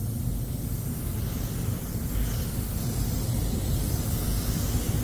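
Iwata W-300 paint spray gun spraying with its regulators fully open: a steady hiss of compressed air atomising paint.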